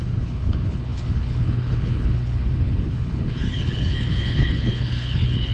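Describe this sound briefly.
Fishing boat's engine running steadily with a low hum.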